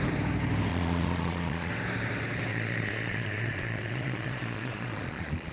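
A steady engine hum with a rushing noise that swells in the middle and fades out about five seconds in.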